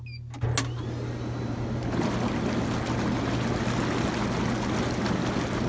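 Inflatable hot tub's bubble jets switching on: a click and a louder motor hum about a second in, then bubbling water that builds over a couple of seconds and holds steady.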